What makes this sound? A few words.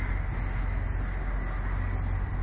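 truck engine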